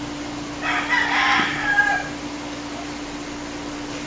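A rooster crowing faintly, one crow lasting about a second and a half, over a steady low hum.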